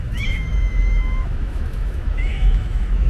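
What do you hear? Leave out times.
Stray cats meowing: about six short meows spread through, over a steady low rumble.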